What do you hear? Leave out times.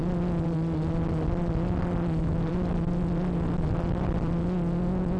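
Multirotor drone's electric motors and propellers humming steadily in flight.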